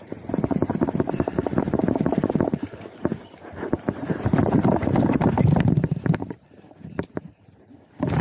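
Daiwa Fuego LT 2500 spinning reel cranked fast close to the microphone: a dense run of rapid clicking and rattling in two stretches of about two and a half seconds each. There are a few short knocks near the end.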